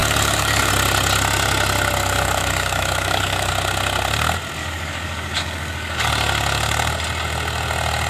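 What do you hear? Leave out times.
Powertrac Euro 50 tractor's three-cylinder diesel engine running under load as it pulls a tined cultivator through ploughed soil.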